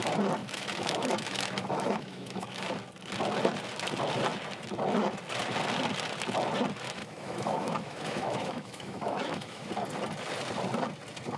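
Heavy thunderstorm rain pouring down, its hiss swelling and easing about once a second.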